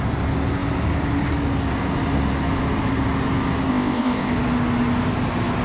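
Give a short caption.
MAN 19.343 truck's straight-six diesel engine running steadily.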